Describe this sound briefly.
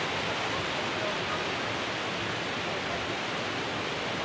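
A waterfall cascade rushing over rock: a steady, even rush of water.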